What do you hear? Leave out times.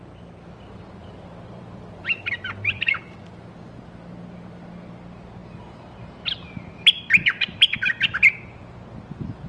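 Bulbul giving harsh threat calls.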